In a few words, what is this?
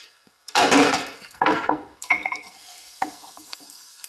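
spoon in mug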